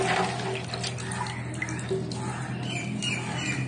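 Water splashing faintly as a hand swishes cluster beans around in a steel basin of turmeric-and-salt water to wash them.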